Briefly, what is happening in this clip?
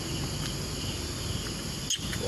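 Steady insect chorus, several high-pitched trills droning together over a low background hum.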